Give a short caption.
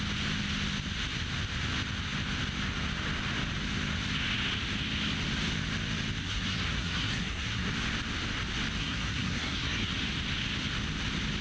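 Motorcycle engine running steadily at cruising speed, with heavy wind rush across the bike-mounted microphone.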